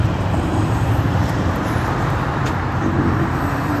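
Steady low rumble of outdoor background noise, like road traffic or wind on a phone microphone, with a few faint clicks.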